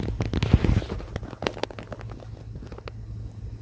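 Footsteps crunching through snow, with a dense run of crunches and knocks in the first two seconds that thins out afterwards.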